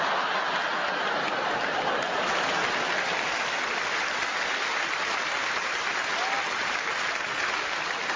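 A live audience applauding a stand-up comedian's joke: dense, steady clapping that swells up within a fraction of a second and then holds level.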